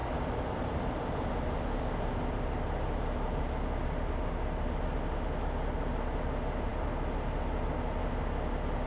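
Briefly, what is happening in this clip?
Steady, loud drone of heavy machinery running.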